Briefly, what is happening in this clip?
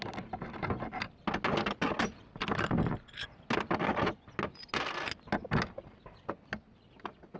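Ratchet wrench clicking in short bursts, with metal parts clinking, as a homemade bolt-and-socket puller is tightened on a Honda Dio scooter's aluminium crankcase half.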